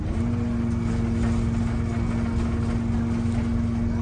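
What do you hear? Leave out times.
Vintage electric trolley car running along the track.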